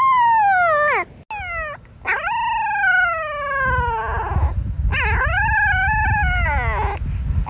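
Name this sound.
dog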